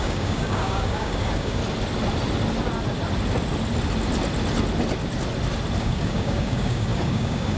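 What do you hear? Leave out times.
Passenger train coaches running at low speed over pointwork and crossovers: a steady wheel-on-rail rumble with irregular clicks and knocks as the wheels cross rail joints and points. Heard from an open coach doorway.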